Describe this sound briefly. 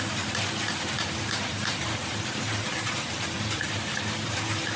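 Kitchen knife cutting peeled breadfruit on a wooden cutting board.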